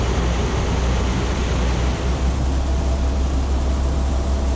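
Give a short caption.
Combine harvester and unloading augers running close by while filling a grain trailer with corn: a loud, steady rushing noise over a low hum.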